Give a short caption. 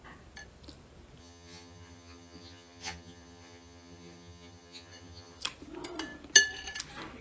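Close-miked eating sounds: small crackles and clicks of eggshell being picked off a sauce-coated boiled egg, with soft chewing and taps on a glass bowl.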